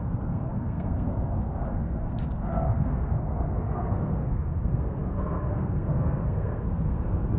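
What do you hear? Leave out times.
Steady low outdoor background rumble, with faint irregular crunching clicks of cats chewing dry kibble.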